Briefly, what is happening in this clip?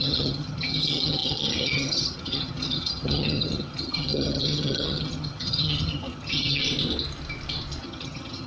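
Chicken pieces frying in hot cooking oil, an uneven sizzle and crackle over a steady low hum.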